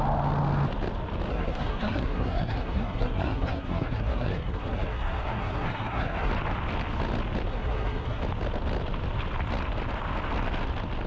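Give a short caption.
Wind buffeting the microphone over the steady rolling noise of a bicycle being ridden along a trail path, with a heavy low rumble throughout.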